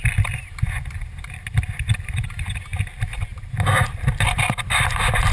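Wind buffeting the camera microphone: an uneven low rumble that swells in gusts near the end, with a single sharp knock of handling noise.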